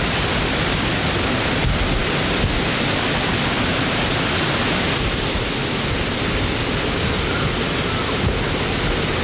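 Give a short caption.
Wind blowing steadily.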